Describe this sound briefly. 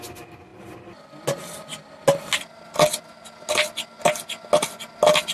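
Chef's knife dicing an onion on a wooden cutting board.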